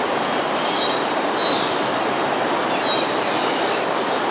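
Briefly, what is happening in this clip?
Outdoor ambience: a steady, even background hiss with a constant high insect drone over it, and scattered short, high bird chirps throughout.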